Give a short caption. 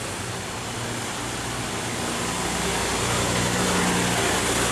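A steel cargo barge's engine running as the barge passes close by, with water rushing along its hull.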